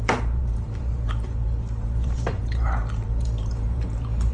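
Soft, wet squishing of ripe figs being handled and their skins peeled, with one sharp click near the start and a few small clicks after it.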